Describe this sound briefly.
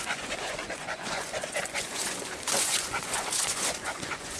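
Podenco andaluz hounds pushing through dry scrub: rustling of brush with the dogs panting, in short bursts.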